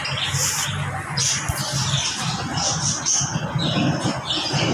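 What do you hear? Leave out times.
Small birds chirping over and over in short, high calls, over a low hum.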